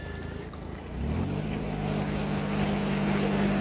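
Outboard motor on a jon boat running, its pitch climbing about a second in and then holding steady.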